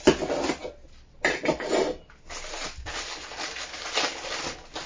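Clinks and scrapes from an opened metal Funko Soda can as the bagged figure is tipped out. From about halfway, the figure's plastic bag rustles and crinkles.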